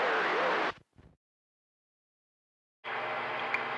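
CB radio receiver hiss with a faint, garbled voice under it, cutting off abruptly about a second in as the squelch closes. After two seconds of dead silence the hiss opens again about three seconds in as another station keys up.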